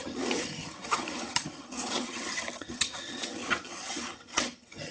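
Folding knife blade cutting and prying through a clear plastic blister pack, the stiff plastic crackling and scraping, with a few sharp clicks.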